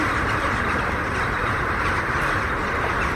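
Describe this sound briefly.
A huge flock of common starlings in a murmuration, chattering and twittering en masse in a dense, continuous wash that slowly fades as the flock moves off.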